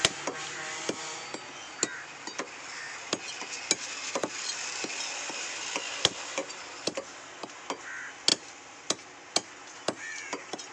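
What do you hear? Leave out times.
A large curved butcher's cleaver chopping goat meat on a wooden block.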